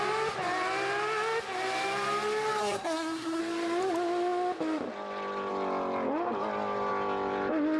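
Rally car engines revving hard and changing gear, their pitch rising and falling, in short clips that change abruptly every second or two. There is a sharp crack about two and a half seconds in.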